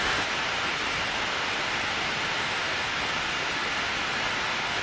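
Steady cockpit noise of an Aero L-39 Albatros jet in flight, an even hiss at constant level with no tone or break standing out.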